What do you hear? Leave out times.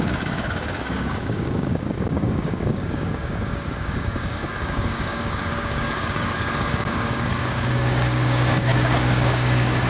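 Yamaha outboard motor driving a small boat across open water, with wind and water rushing.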